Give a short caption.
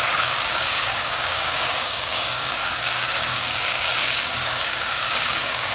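Chicken and mixed-vegetable curry masala sizzling steadily in hot oil in a pan as the spices fry.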